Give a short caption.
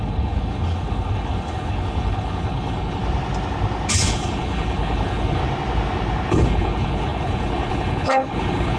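Truck horns sounding.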